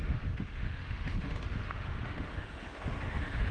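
Wind buffeting the microphone of a camera on a mountain bike descending a dirt trail, over the crunch of the tyres rolling on dirt and gravel. Scattered knocks and rattles come from the bike as it goes over bumps.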